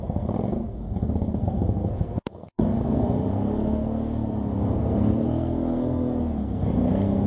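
ATV engine running with the throttle worked on and off, its pitch rising and falling in long swells. The sound drops out for a moment about a third of the way through.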